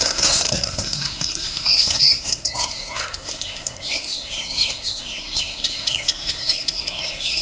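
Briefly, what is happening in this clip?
Curry being tipped and scraped out of a kadai into a large stainless steel bowl.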